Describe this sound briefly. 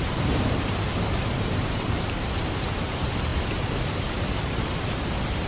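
Steady rain falling, a dense even hiss of drops.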